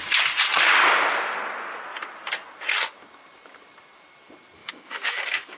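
A single shot from a Marlin X7VH bolt-action rifle in .308 Winchester fitted with a Stalon Whisper silencer: a sharp crack just after the start, its echo dying away over the next second or two. Then short clicks and clacks in two clusters, about two and a half seconds in and again near the end.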